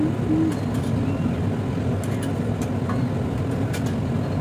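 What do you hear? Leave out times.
A metal ladle clinking a few times against a steel pressure cooker while vegetables are stirred in, over a steady low hum.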